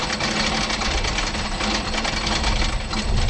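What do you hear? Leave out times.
RMC single-rail roller coaster train rolling out of the station with scattered clunks.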